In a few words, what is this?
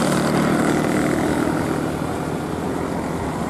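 diesel locomotive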